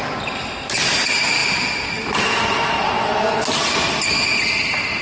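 Badminton rally: rackets striking a shuttlecock with sharp cracks, the main hits about every second and a half and a couple of lighter ones in between, each echoing through a large hall.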